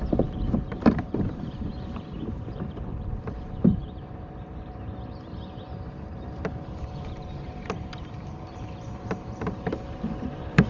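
Scattered knocks and clicks of hands and fishing gear against a plastic fishing kayak, the loudest about half a second in, about three and a half seconds in and near the end, over a steady hum.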